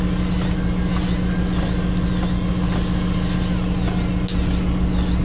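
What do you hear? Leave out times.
Fishing boat's engine running steadily with an unchanging hum.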